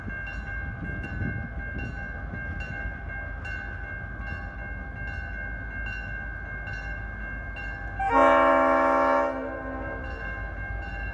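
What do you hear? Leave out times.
Leslie RS5T-RRO five-chime air horn on an EMD GP38 diesel locomotive sounding the grade-crossing signal.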